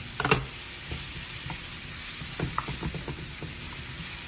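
Sliced vegetables sizzling in hot oil in a frying pan, stirred with a cooking spoon that knocks lightly against the pan a few times.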